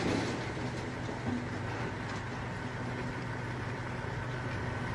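Heavy truck engine idling steadily, a constant low drone.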